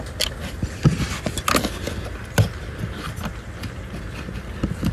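Scattered plastic clicks and knocks as a hand works the cabin air filter cover loose from its housing under a Ford Fiesta's dashboard; the loudest knock comes about two and a half seconds in.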